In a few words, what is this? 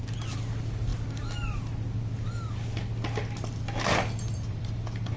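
kitten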